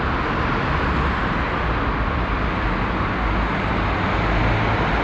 An einer Strassenunterführung für den Stadtverkehr, der hier domartig geöffnet ist. Der Klang der vorbeiziehenden Fahrzeuge.
At a city traffic underpass that has here a domlike opening. The sound of the passing vehicles.
Projekt - Stadtklang//: Hörorte - topographic field recordings and social ambiences
Essen, Germany, 29 April 2014